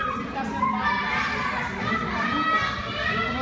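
Several children's voices chattering and calling out over one another, steady throughout.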